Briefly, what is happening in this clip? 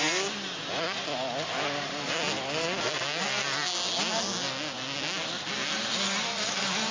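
Two-stroke motocross bikes racing, their engines revving up and down through the gears, with several engines' rises and falls overlapping.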